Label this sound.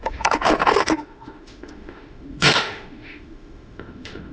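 rifle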